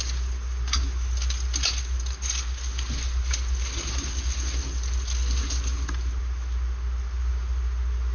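Leafy branches rustling and twigs snapping as hands pull and bend them, with sharp snaps at the start and about a half and one and a half seconds in, over a steady low rumble.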